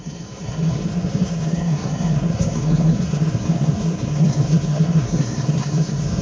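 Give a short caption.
Rain falling on a car's roof and windscreen, mixed with wet-tyre hiss and a steady engine hum, heard from inside the cabin of a moving car.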